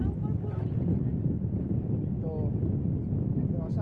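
Wind buffeting the microphone with the rumble of a moving vehicle, loud and steady, with a brief voice about two and a half seconds in.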